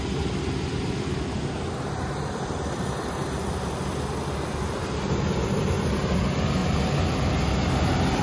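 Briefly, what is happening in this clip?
Kubota ER470 combine harvester running as it harvests rice.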